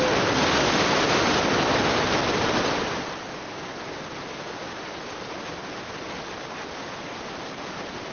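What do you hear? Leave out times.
Falls Creek's whitewater cascade rushing down a granite chute at peak snowmelt flow, a steady roar of water.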